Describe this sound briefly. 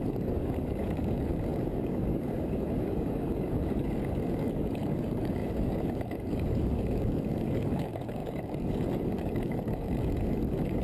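Wind and road noise of an engineless soapbox racer rolling downhill at speed, picked up by a GoPro mounted on the car: a loud, steady rushing rumble.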